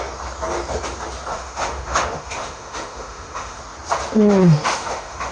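Close-up eating sounds: soft chewing and wet mouth clicks while chewing fries with her mouth closed. About four seconds in there is a short hummed 'mmm' that falls in pitch, the loudest sound, and a sharp click comes just before the end.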